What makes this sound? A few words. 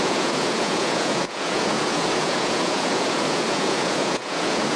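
waterfall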